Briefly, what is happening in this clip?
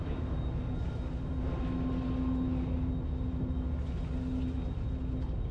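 Steady machinery drone aboard a large sportfishing boat: a constant low rumble with a steady hum over it.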